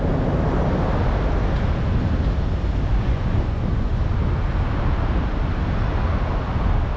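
Steady road noise from a car being driven: an even low rumble with hiss above it, unchanging throughout.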